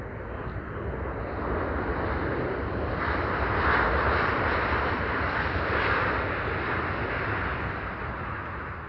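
Airbus A320 jet engines at takeoff thrust during the takeoff roll: a steady rushing roar with a deep rumble that builds as the airliner passes, peaks in the middle, then eases as it rotates and moves away, ending in an abrupt cut.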